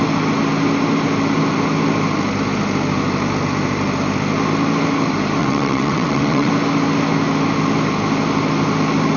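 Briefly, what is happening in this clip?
JCB backhoe loader's diesel engine running steadily while the backhoe arm works, its pitch shifting slightly a few times.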